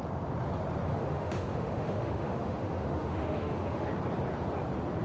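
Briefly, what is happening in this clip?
Steady low outdoor background noise.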